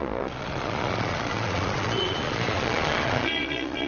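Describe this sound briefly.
Road and engine noise inside a moving van in city traffic.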